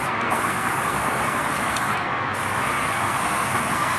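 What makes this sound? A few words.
noise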